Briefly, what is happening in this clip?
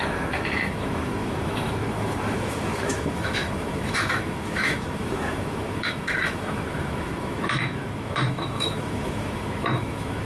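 Small metal parts being handled by hand.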